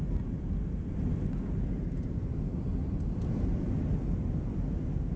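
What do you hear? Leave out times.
Airbus A320 in climb, heard from inside the cabin: a steady low rumble of jet engines and airflow that holds constant throughout.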